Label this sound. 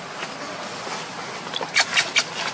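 clicks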